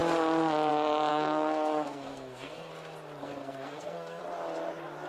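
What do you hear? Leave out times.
Toyota Corolla coupe rally car passing at high revs.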